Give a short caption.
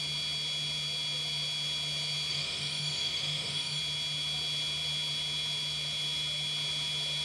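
Yak-42 jet airliner's three D-36 turbofans running at takeoff power, heard from the cabin over the wing: a steady high turbine whistle over a low hum and rushing noise as the aircraft accelerates and lifts off.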